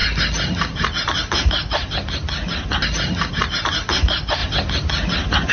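Irregular light scratching and tapping of a cat's claws and paws scuffing on a wooden floor.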